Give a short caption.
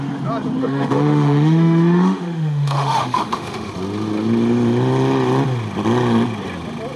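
Engine of an off-road-modified ZAZ Zaporozhets revving hard under load on a sandy course. The pitch climbs, drops away and climbs again several times as the throttle is lifted and reapplied.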